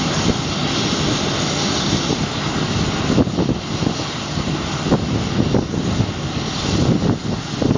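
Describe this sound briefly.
A Boeing 737's twin jet engines running at low taxi power close by, a steady low rumble with gusty surges of noise as the plane lines up for takeoff.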